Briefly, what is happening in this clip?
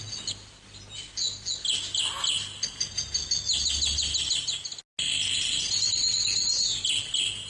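A looped recording of birdsong, bright chirps and trills.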